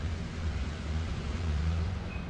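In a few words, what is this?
diesel locomotive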